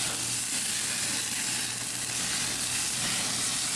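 Steady sizzling hiss of beef burger patties searing on the grates of a gas grill over open flame.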